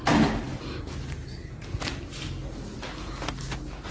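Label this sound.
knocking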